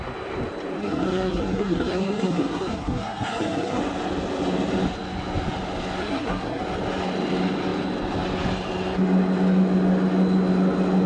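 Boat-lift platform machinery running as it slowly hauls a yacht out of the water: a steady mechanical drone with a strong hum, growing louder about nine and a half seconds in.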